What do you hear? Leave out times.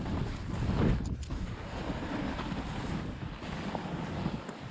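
Snowboard sliding through deep powder, a rushing hiss that rises and falls from turn to turn, with wind buffeting the GoPro's microphone.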